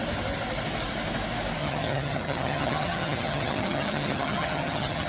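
Crowd noise: many voices talking and calling at once over a steady low rumble.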